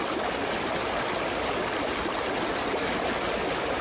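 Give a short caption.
Brook babbling steadily, an even rush of running water with a few brief louder splashes.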